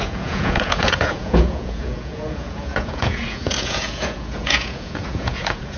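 Irregular sharp clicks and light knocks of small objects being handled, with a short hiss about three and a half seconds in.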